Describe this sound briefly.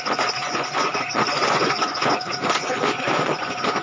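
Large sacks of plastic scrap being tossed up and stacked on a truck.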